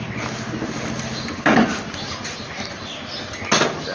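Two sharp chops on a wooden butcher's chopping block, about two seconds apart, over a faint low hum.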